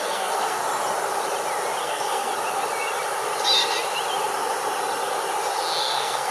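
Steady outdoor background hiss with faint, scattered bird chirps, and two brief, louder high calls about three and a half and five and a half seconds in.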